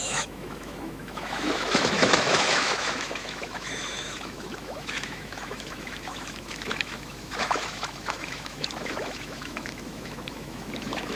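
Sea water splashing and sloshing as a scuba diver goes into the water beside a boat's ladder, with the biggest rush of splashing about one to three seconds in.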